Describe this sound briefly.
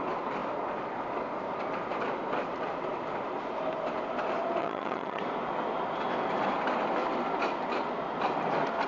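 A low-floor city tram rolling across a track junction of curves and crossings, its steady rumble growing a little louder.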